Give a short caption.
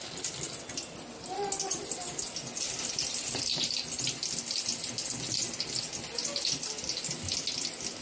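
Masala-coated chicken pieces deep-frying in hot oil in a kadai.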